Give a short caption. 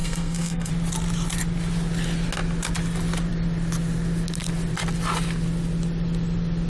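Steady low mechanical hum, like a fan or appliance running.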